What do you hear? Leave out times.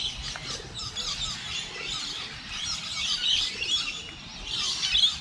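Many birds chirping at once: a dense, continuous chorus of quick, high-pitched calls overlapping one another.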